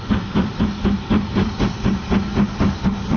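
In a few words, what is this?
model steam locomotive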